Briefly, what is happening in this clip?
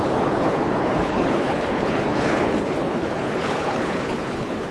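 Surf washing onto a sandy beach, a steady rushing noise, with wind on the microphone.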